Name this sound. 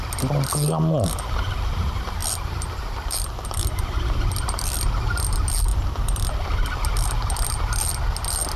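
fishing reel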